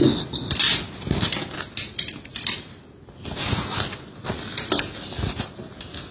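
Fabric rustling in irregular bursts as a sewn piece is handled and turned over, with a few light clicks.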